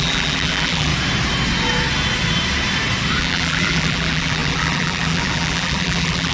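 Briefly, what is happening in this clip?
Steady rushing noise of a wet, flooded street, with faint high calls or voices now and then.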